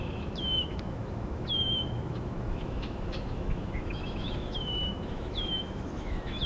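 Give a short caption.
Songbirds singing and calling.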